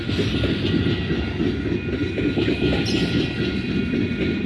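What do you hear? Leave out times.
Freight train gondola cars rolling past.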